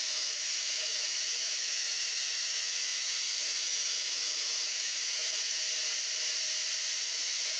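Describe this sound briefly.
Handheld electric angle grinder running without a break, its disc grinding away a small piece of wood, with a steady high motor whine. The pitch sags briefly several times as the disc bites into the wood.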